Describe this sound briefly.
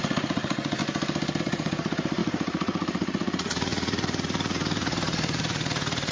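Small single-cylinder engine of a Doodle Bug mini bike running as the bike is ridden, a fast steady stream of firing pulses.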